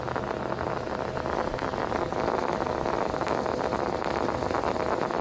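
Air drawn in through the Max-Air livewell air-intake vent on a bass boat's gunwale while the livewell recirculation pump runs: a steady rushing noise over a faint low hum, pulling in plenty of air as the aerator should.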